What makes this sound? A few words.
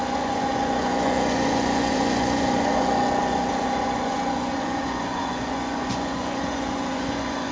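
machine hum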